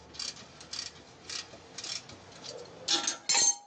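Ratchet wrench clicking in short strokes about twice a second while loosening the old rear shock absorber's bottom mounting bolt on a van, with two louder metallic clacks about three seconds in before it stops.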